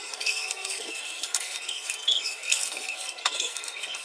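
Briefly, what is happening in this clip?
A tangled string of fairy lights with plastic snowflake ornaments being pulled apart by hand: thin wire and plastic pieces rustling and clicking against each other.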